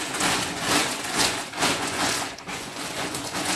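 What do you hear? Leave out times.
Clear plastic garment bag crinkling and rustling on and off as it is handled, with a woollen top inside.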